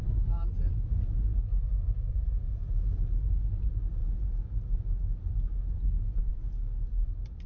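Steady low rumble of a car driving on wet streets, heard from inside the cabin: engine and road noise.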